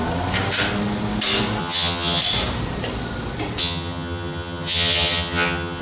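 Sharp metallic clicks and clanks, about seven at uneven intervals, from locking-plier clamps and a steel tape measure being handled against a rusty Model T steel frame rail while it is clamped and measured for squaring. A few of the knocks ring on briefly.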